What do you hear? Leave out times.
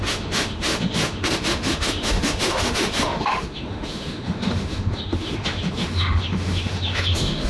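Paintbrush stroking and dabbing wet cement slurry.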